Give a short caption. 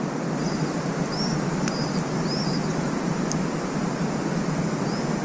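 Steady outdoor background noise.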